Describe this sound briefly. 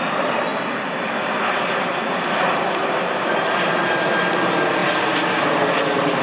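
Boeing 747's four jet engines passing low overhead on landing approach with the gear down.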